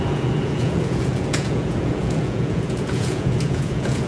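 Interior of an R142 subway car running along the track: a steady low rumble with a few brief sharp clicks, the clearest about one and a half seconds in.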